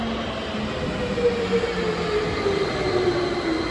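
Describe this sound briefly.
Uijeongbu LRT Siemens VAL 208 rubber-tyred light-metro train pulling into the station. Its drive whine falls slowly in pitch as it slows, over a steady running rumble.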